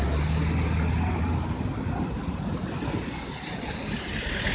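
Engine of a light box truck running with a low, steady hum as it passes close by, fading after about a second and a half. Street traffic noise follows, with a hiss that swells near the end.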